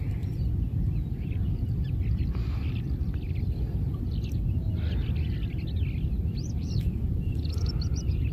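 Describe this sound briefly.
Outdoor ambience: a low steady rumble with many birds chirping and calling throughout, in short rising and falling notes.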